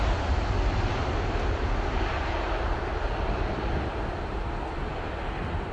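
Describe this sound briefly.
Airbus A340's four jet engines at takeoff thrust during the takeoff roll.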